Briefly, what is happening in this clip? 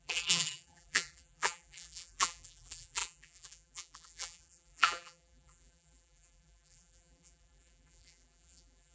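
Thick blue slime stretched and squeezed by hand, giving off sticky clicks and crackling pops.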